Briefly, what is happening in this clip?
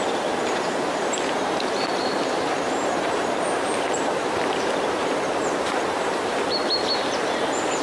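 A train passing at a distance: steady rushing noise of its wheels on the rails, with short high-pitched squeaks now and then.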